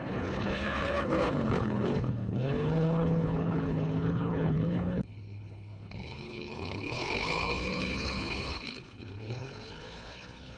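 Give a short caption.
Off-road race car engine at full throttle, revving up and dropping with gear changes as the car speeds past. There are two separate passes.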